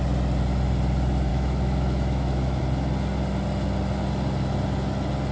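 Engine of a trailer-mounted hydraulic cable puller, a transmission-line stringing machine, running at a steady speed with an even, unchanging hum.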